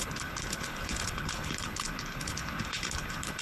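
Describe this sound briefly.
Wood campfire crackling, with many irregular sharp pops and snaps.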